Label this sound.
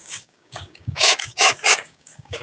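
mud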